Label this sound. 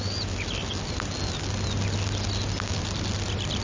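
birds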